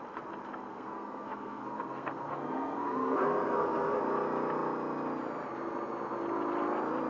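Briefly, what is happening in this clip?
Trophy Truck engine heard onboard, revving up and easing off again and again as it is driven along a rough dirt trail.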